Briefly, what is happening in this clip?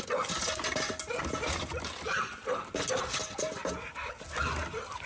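A pit bull-type dog panting steadily with its mouth open.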